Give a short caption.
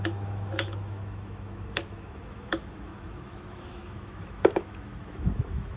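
Sharp metallic ticks of an L-shaped hex key catching and knocking on the muffler bolts of a Mitsubishi TL33 brush cutter as the bolts are undone. There are about seven irregular ticks over a low steady hum.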